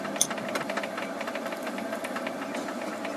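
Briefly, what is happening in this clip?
Kitchen scissors snipping the rough edges off baked walnut-shaped cookie shells.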